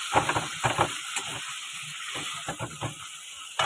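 Hot oil sizzling in a cooking pan, a steady hiss broken by scattered short clicks and knocks.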